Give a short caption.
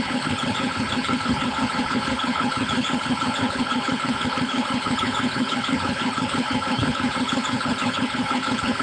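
Compressed air hissing out of an air compressor tank.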